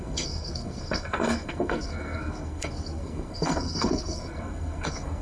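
A cat jumping down and pouncing on a string on carpet: a few soft thumps and scuffles, with a sharp click about two and a half seconds in. Short, thin, high chirps come and go over them.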